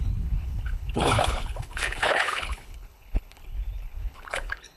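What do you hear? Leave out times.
Water splashing in several bursts as a hooked fish is played and brought to the side of a small boat, over a low rumble of wind or handling noise.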